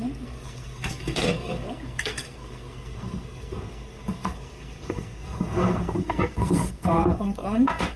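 Pot of water heating toward a boil on an electric stovetop: a steady low hum with a few sharp clicks and knocks. Muffled voices are in the background, most noticeably near the end.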